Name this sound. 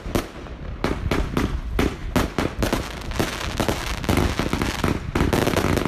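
fireworks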